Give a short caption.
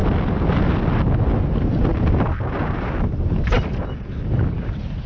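Wind buffeting a helmet-mounted camera's microphone during a fast mountain-bike descent, mixed with the rumble of tyres on a dirt and gravel trail.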